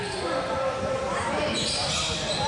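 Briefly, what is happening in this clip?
Basketball game in a large hall: a basketball bouncing on the hardwood court.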